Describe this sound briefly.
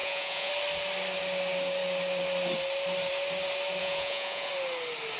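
Angle grinder with a wire wheel switched on, spinning up and running at a steady high whine with rough scraping and rattling as it scours the rusty hatchet head.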